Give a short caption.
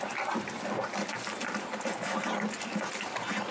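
Horse eating feed from a rubber bucket: irregular crunching chews and the muzzle knocking about in the bucket.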